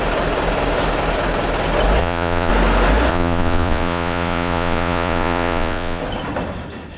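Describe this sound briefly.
Truck engine idling with a steady low hum.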